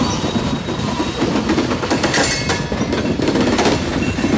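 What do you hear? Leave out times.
Loaded freight gondolas rolling past on steel rails: wheels rumble and clack over the rail joints.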